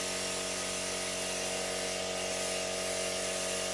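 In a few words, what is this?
motor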